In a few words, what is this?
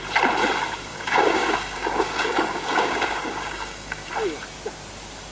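wading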